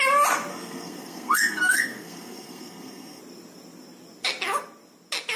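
Rose-ringed parakeet (Indian ringneck) giving short whistled calls in four separate bursts: two at the start, one about one and a half seconds in and one near the end, some rising in pitch.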